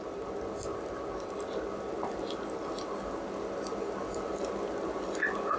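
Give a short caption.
Onion and spice masala frying in oil in a non-stick pan: a low, steady sizzle with scattered small crackles, while a spoon and a silicone spatula stir through the soft mixture.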